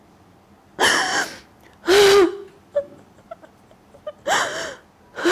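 A woman crying between sentences: four loud, shaky sobbing breaths, the second with a short voiced whimper, and a few faint mouth clicks between them.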